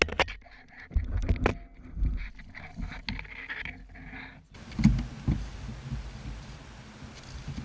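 Water splashing and sharp knocks against a plastic kayak as a red drum is lifted from the water in a landing net. About halfway through the sound changes to a steady hiss with a few dull thumps.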